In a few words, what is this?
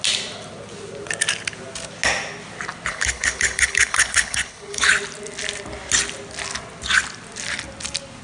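fork mixing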